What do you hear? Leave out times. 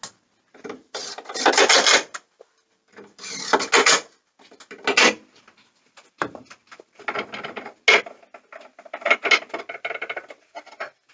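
Wooden boards and bolts of a milking stanchion knocking, scraping and rattling as a crossboard is handled and fitted, in short separate bursts with quieter clicks between.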